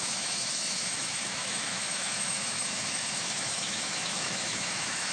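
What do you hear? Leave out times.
UH-60 Black Hawk's twin turboshaft engines running with the rotors turning on the ground: a steady high-pitched turbine whine over the rush of the rotors.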